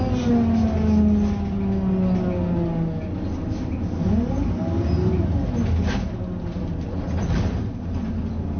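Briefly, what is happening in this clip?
Volvo B6 LE bus's six-cylinder diesel engine heard from inside the passenger saloon as it drives.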